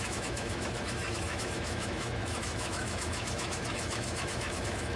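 Stiff PCB brush scrubbing a circuit board in many quick, even strokes, cleaning off corrosion and leaked electrolytic-capacitor residue.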